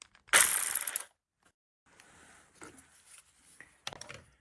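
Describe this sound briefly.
Metal hand tools being handled.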